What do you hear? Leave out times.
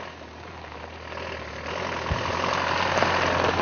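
Turbo-diesel off-road vehicle driving past.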